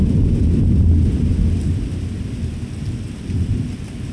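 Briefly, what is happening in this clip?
Thunder rolling in two long peals.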